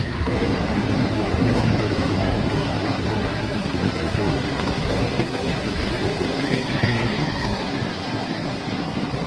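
City street traffic: vehicle engines and tyres on wet road surfaces, a steady hum with no single vehicle standing out.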